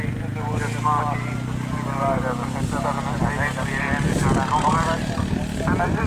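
Indistinct talking over a steady, low engine drone.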